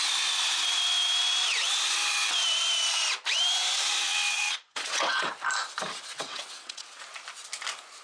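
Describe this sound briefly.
Power drill working into a timber beam in long runs with short pauses.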